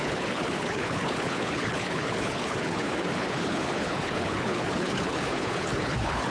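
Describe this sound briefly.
Shallow glacial meltwater stream flowing over a pebble bed, a steady, even rush of water.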